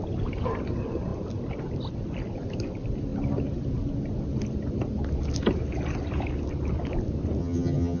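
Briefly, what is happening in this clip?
Canoe being paddled on calm water, faint: water lapping and swishing against the hull.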